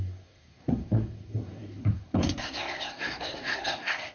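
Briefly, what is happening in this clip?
Wire balloon whisk stirring a simmering cream sauce in a frying pan, its metal tines scraping and rattling against the pan. A few sharp clinks are heard, and later comes a short run of fast, even whisk strokes.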